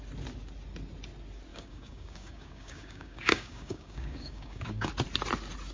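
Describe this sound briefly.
Paper leaflets and a card envelope being handled and unfolded.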